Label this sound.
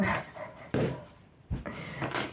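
laughter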